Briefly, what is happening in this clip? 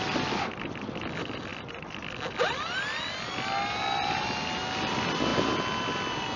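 Multiplex Fun Cub's electric motor and propeller whining steadily in flight, heard on board with airflow hiss.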